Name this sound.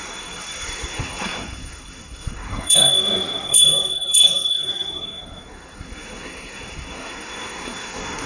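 ocean waves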